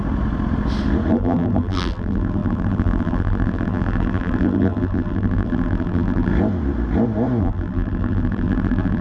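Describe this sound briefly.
A vehicle engine running hard at speed.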